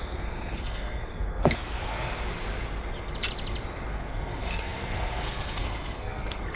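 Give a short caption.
Steady low workshop background noise with a few sharp knocks and a short cluster of light clinks, from sand-casting mould boxes and tools being handled.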